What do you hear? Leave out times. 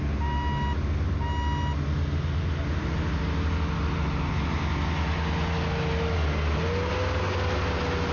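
Heavy vehicle engine running steadily while a reversing alarm beeps on and off.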